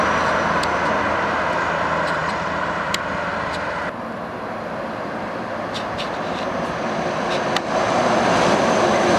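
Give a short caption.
Scania 164 480's V8 diesel engine running under way as the truck and trailer drive past, in several separate pass-bys joined one after another.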